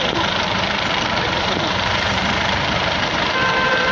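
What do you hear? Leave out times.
Vehicle engine running steadily, heard from inside the vehicle.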